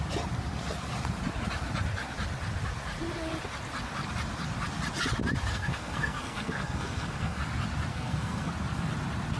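A dog panting and whimpering, with a brief louder sound about five and a half seconds in.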